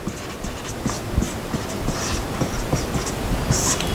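A marker writing on a whiteboard: a run of short, irregular scratchy strokes as the pen tip moves across the board, with light taps between them.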